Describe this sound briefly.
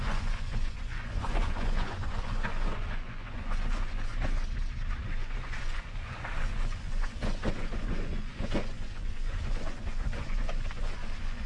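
Wind rumbling on a riding mountain biker's camera microphone, over tyre noise on a dirt trail. Scattered knocks and rattles come from the bike going over bumps.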